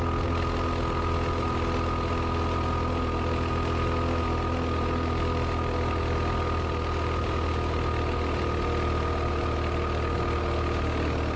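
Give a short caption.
Mini bike's small engine running at a steady, nearly constant pitch as the bike cruises down the road. It is on a test pass with its carburetor's main jet drilled out to 0.050 in, because it had been running way lean.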